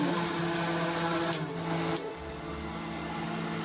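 Nexa air cooler's fan motor running with a steady hum, with two sharp clicks about a second and a half and two seconds in.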